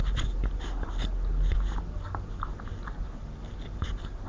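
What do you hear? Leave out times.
A dog sniffing close to the microphone in repeated short bursts.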